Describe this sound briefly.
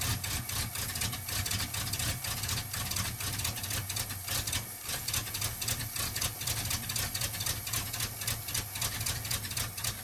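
1979 Ford F350's 400M small-block V8 being started: it cranks and fires in several short bursts that die out between tries.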